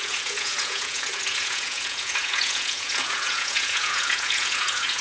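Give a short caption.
Breadcrumb-coated ripe plantain slices deep-frying in hot oil, the oil sizzling and crackling steadily around them while a fork turns them over.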